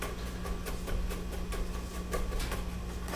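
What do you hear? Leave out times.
Chef's knife chopping garlic cloves on a wooden cutting board.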